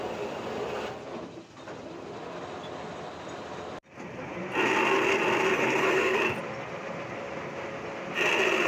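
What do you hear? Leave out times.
Metal lathe running with a steady hum.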